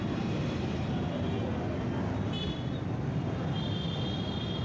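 Busy street traffic noise, with auto-rickshaws and other vehicles running and passing close by. A thin high squeal comes in briefly about two and a half seconds in and again for about a second near four seconds.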